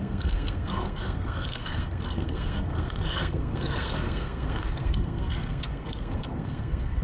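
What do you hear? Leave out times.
Cooked shell-on shrimp being bitten into and peeled by hand: many quick cracks and clicks of shell, over a steady low rumble.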